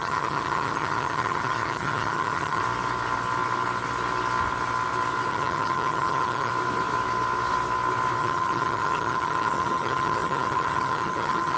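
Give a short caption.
Aquarium pump running with a steady hum over an even wash of moving water.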